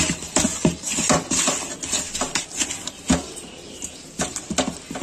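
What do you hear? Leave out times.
Hands mixing salt and turmeric into cut tilapia pieces in a stainless steel bowl.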